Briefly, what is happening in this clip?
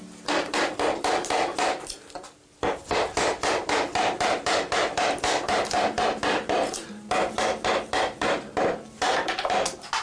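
Hand saws cutting a block of white oak held in a vise, with rapid back-and-forth rasping strokes.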